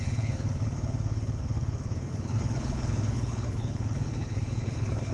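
ATV engine running steadily under way on a dirt trail, heard close from the rider's seat, with an even, pulsing low drone.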